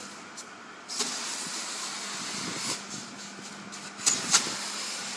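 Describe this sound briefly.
Hand tools hacking into a large block of rigid foam, chunks crunching and tearing loose.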